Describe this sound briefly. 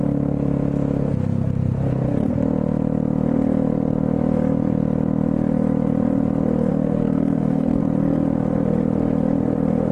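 Motorcycle engine running steadily at low speed.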